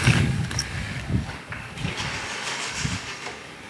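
Loose wooden floor boards over a stairwell being lifted and shifted by hand: irregular knocks and scrapes of wood, loudest in the first half-second, with a few smaller knocks after, dying away toward the end.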